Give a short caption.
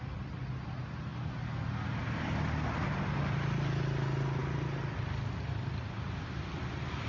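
Road traffic passing.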